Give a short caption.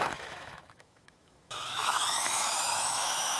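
Vintage Marui Samurai electric RC car's motor and gears whining at speed over the rush of its tyres on asphalt, heard close from a camera mounted on the car.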